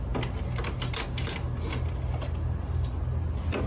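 Small items knocking and clinking as they are handled in an open mini fridge: a few light knocks, then one sharper knock near the end, over a steady low hum.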